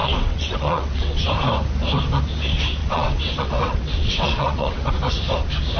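Voices of a choir making breath sounds rather than sung notes: many short, irregular breathy bursts overlapping, several a second, over a low steady hum.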